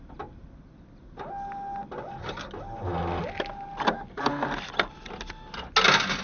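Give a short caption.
Pay-and-display parking machine printing a ticket: a click.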